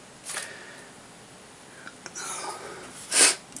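A man takes a sharp, noisy breath through the nose, a short sniff about three and a half seconds in, with a fainter breath about half a second in over quiet room tone.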